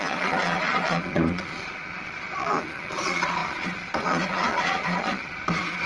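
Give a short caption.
Metal spoon stirring and scraping thick tomato-garlic purée around a steel pan, with irregular scrapes and knocks against the metal.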